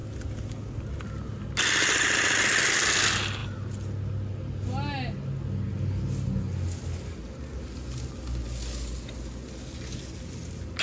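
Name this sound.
hedge trimmer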